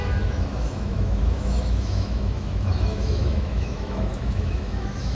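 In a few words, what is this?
background noise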